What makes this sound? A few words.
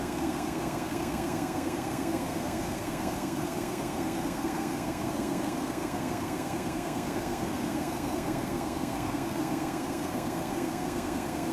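motorcycle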